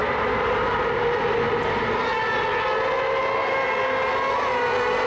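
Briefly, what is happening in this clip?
A pack of kartcross buggies racing together, their high-revving motorcycle-derived engines overlapping and rising and falling in pitch as the drivers accelerate, shift and lift through the corners.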